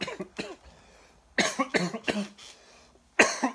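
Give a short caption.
A person coughing in three fits of several quick coughs each.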